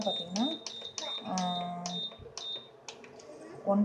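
Control-panel beeps from a V-Guard VIC 10 induction cooktop as its Down button is pressed again and again, stepping the setting down. The short high beeps come about three a second and stop about three seconds in.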